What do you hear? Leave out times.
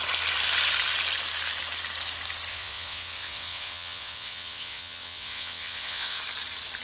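Butterfish pieces dredged in flour frying in a pot of hot oil.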